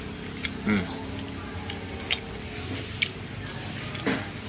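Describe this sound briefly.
Steady high-pitched insect chirring, with a few soft clicks and taps from fingers mixing rice on a ceramic plate.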